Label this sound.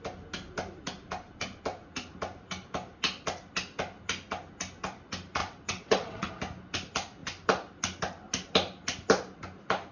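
dough patting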